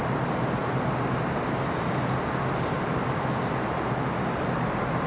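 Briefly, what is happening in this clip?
Steady roar of engines.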